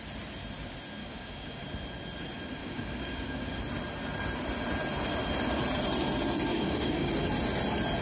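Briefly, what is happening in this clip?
Alstom Citadis 302 tram approaching and passing close by.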